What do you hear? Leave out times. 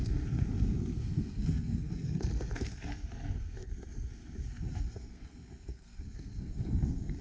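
Mountain bike riding down a dirt trail: tire noise on loose dirt and rattling over bumps.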